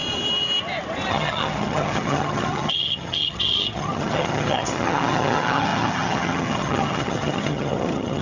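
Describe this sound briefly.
Motorcycles running close behind bullock carts.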